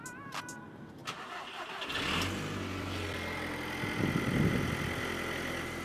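Audi TT Mk1's 1.8-litre turbocharged four-cylinder engine starting on its first start after an oil pickup pipe change and fresh oil: a few clicks, then it catches about one and a half seconds in and settles into a steady idle. It runs a little loud at first, which the owner thinks is just oil still working its way up to the top of the cylinder head.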